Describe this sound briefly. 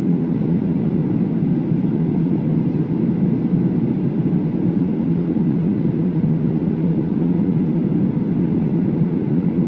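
Steady cabin roar of a Boeing 737-800 on final approach, heard from a window seat over the wing: its CFM56-7B engines and the rush of air over the airframe, with the flaps extended. The roar stays even, deep and low-pitched throughout, with no touchdown yet.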